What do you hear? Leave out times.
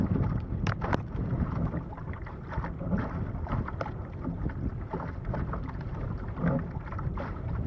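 Wind buffeting the microphone of an action camera on the foredeck of an RS Aero sailing dinghy, as the dinghy sails through choppy water. Waves slap against the hull in frequent sharp knocks.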